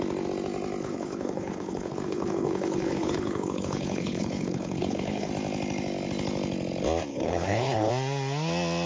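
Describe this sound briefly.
A large Stihl Magnum professional chainsaw running at high revs while cutting up a big felled trunk.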